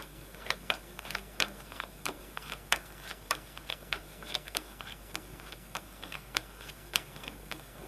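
Playing cards dealt one at a time onto a tabletop into three piles, each card landing with a faint light snap, roughly two a second at an uneven pace.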